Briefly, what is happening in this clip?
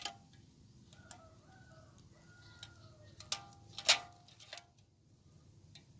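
Handheld stapler snapping staples through a plastic trough into tree bark: a handful of sharp clicks.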